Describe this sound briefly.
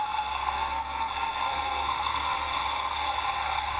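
USAR Pro Cup stock car's V8 engine at racing speed, heard from inside the cockpit, its pitch slowly rising and falling as the car laps the short oval.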